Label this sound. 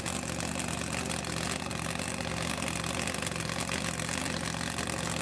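drag car engine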